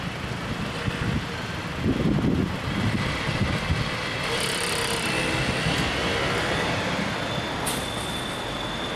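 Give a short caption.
Cars and motor scooters idling in a queue at closed railway-crossing barriers.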